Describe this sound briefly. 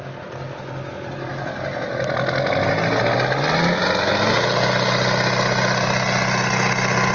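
Duramax 6.6 L V8 turbodiesel pickup idling.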